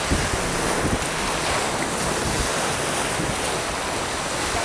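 Wind buffeting the microphone over a steady rush of beach surf: a constant hiss with irregular low rumbles from the gusts.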